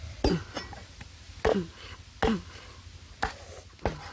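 A heavy cleaver chopping through a raw chicken on a wooden chopping block: five sharp chops, roughly a second apart.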